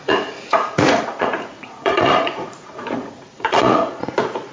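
Metal parts of a dismantled diesel fuel injector clinking and knocking against the stainless-steel tank of an ultrasonic cleaner as they are set into the water: several sharp clinks spread through, each ringing briefly.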